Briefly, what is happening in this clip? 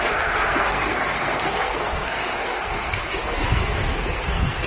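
Steady rush of flowing water from a dam spillway, slowly fading.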